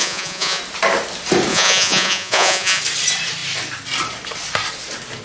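Irregular metallic clanks and knocks of objects being struck and thrown about as a shrine is smashed up, the loudest about one and two seconds in.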